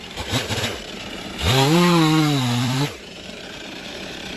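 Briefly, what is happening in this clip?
Gasoline chainsaw cutting through a waterlogged dock log. It is throttled up in about a dozen bursts, each rising and falling in pitch, with dips back toward idle between them.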